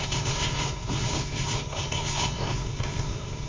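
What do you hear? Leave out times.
Rubbing and scratching handling noise against a phone's microphone, in many short strokes over a steady low hum.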